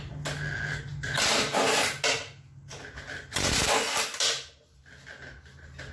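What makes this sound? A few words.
power driver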